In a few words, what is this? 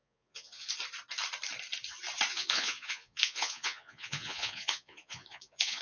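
plastic wrapper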